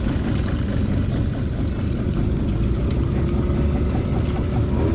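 Small motorboat's engine running steadily at low speed, a continuous low rumble.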